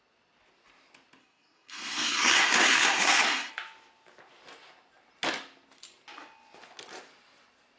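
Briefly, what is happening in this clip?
Cordless impact driver driving screws into the folded aluminium composite panel corner.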